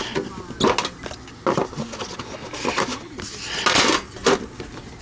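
Trading-card boxes being handled on a tabletop: a handful of short knocks, clicks and light scrapes, the loudest two close together about four seconds in.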